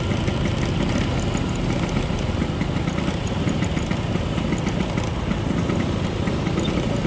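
Classic Vespa scooter's two-stroke single-cylinder engine running steadily at low speed, heard close up from the handlebars.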